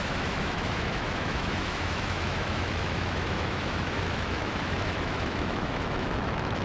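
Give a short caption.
Robinson R22 two-seat helicopter in steady cruise flight: a loud, unchanging rush of wind over the microphone with the low drone of the engine and rotor underneath.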